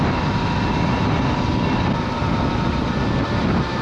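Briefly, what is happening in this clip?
Motorcycle riding along with heavy wind rush over the microphone and its engine running underneath.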